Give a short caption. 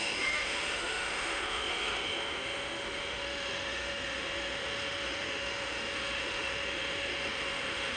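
Wood lathe running steadily while a parting tool, held like a skew, shaves a small bocote tenon down to size: a constant motor hum with the light sound of the cut over it.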